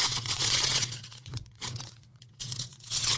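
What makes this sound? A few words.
card packaging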